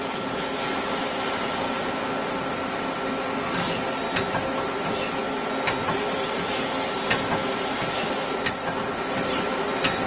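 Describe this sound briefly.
Okuma Crown 762SBB CNC turning center running with a steady mechanical hum and a few steady tones.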